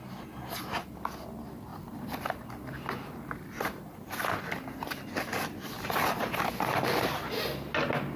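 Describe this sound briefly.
A small cardboard product box being handled and opened by hand.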